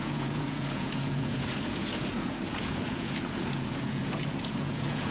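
Twin 150 hp outboard motors running steadily under way, a low even drone, over the rush of churning wake water and wind on the microphone.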